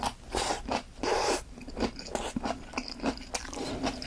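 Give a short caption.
Close-miked chewing of stir-fried pork cartilage: a dense, continuous stream of sharp crunches as the gristle is bitten through and chewed.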